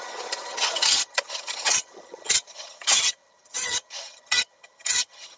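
A run of short rasping, scraping noises, roughly one every half second, from work under the van as the aluminium skid plate is fitted.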